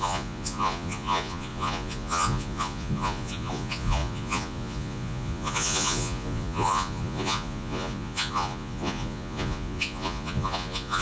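Close-up eating sounds of biting into and chewing crunchy jellyfish: an irregular run of short, crisp crunches, coming thicker about halfway through.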